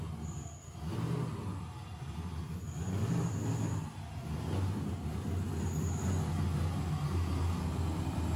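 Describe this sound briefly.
V8 engine of a BMW E46 drift car idling and pulling at low speed as the car creeps forward, a deep steady exhaust note. A few short high squeaks sound over it.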